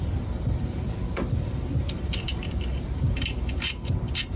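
Small metal parts clinking and rattling as they are handled, several sharp clinks with a cluster in the second half, over a low steady rumble.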